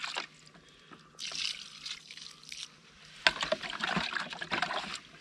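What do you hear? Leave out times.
Hands mixing damp fishing groundbait in a container: two spells of wet, crumbly rustling, with a brief hiss between them.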